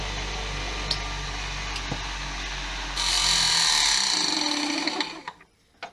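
Electric sharpener with a diamond cup wheel running with a steady hum. About two and a half seconds in, a router bit's flat face is pressed against the diamond cup, giving a loud grinding hiss for about two seconds while the motor is switched off and winds down. A few light clicks follow as the bit is handled.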